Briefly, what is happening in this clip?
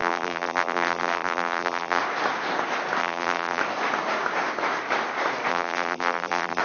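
A room full of people applauding: a long, steady round of dense hand-clapping that keeps going without a break.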